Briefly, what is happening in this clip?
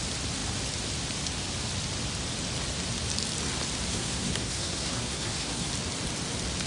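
Freezing rain falling steadily on iced-over grass and fallen leaves: an even hiss of fine pattering ticks.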